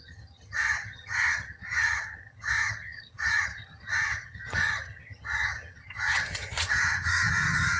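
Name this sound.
crow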